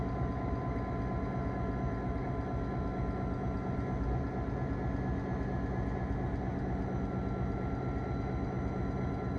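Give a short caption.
EMD F3 diesel locomotive's 16-cylinder two-stroke 567 engine running steadily, a deep even throb with a few steady whining tones above it.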